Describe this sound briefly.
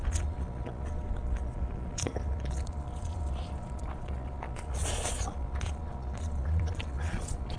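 Close-miked chewing and lip-smacking of hand-eaten rice and curry, with many sharp wet mouth clicks scattered throughout. A steady low hum runs underneath.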